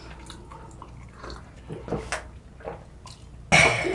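People sipping and swallowing small shots of a drink at the table, with small mouth and glass sounds, then a loud breathy exhale near the end as the drink goes down.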